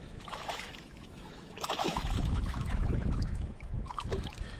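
Strong wind buffeting the microphone as a low rumble, lighter at first and then gusting loud about two seconds in.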